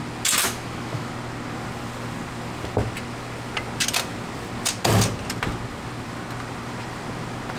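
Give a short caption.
Hard candy forming machine running with a steady low hum.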